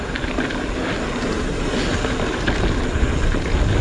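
Hardtail mountain bike riding down a dirt singletrack, heard from a rider-mounted camera: a steady rush of wind over the microphone with low rumble from the tyres rolling on dirt, and scattered light ticks and rattles from the bike.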